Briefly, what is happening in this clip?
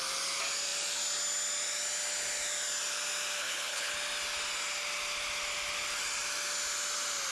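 A handheld power cutting tool running and cutting through the steel tubing of an IBC tote cage.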